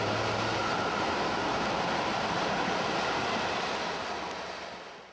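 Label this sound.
steam locomotive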